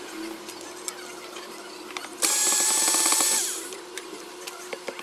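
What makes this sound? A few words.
electric screwdriver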